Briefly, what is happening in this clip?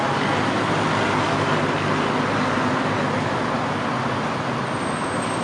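Steady road traffic noise: a continuous hum of passing vehicles, with low engine tones that drift up and down.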